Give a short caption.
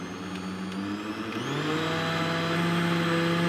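Countertop blender motor running, blending eggs, oats and bananas into pancake batter.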